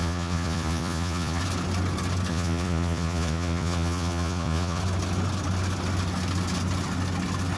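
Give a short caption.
Crawler rice combine harvester running steadily as it harvests, a low, even engine hum with the rattle of its cutting and threshing machinery, growing gradually louder as the machine approaches.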